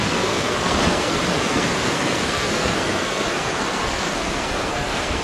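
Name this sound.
ocean surf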